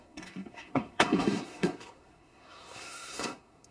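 Perforated metal fuel grate clanking against the steel body of an Ooni Karu 16 pizza oven as it is slotted into place: several sharp metal knocks in the first two seconds, then a short scraping slide about three seconds in.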